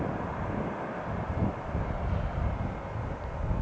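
Airbus A340 jet airliner's engines rumbling as it comes in to land, a low, uneven rumble.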